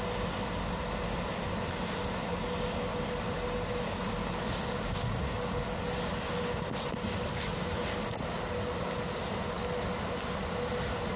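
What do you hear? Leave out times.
TILO RABe 524 (Stadler FLIRT) electric multiple unit rolling slowly into the station, with a steady electric hum that holds one even tone.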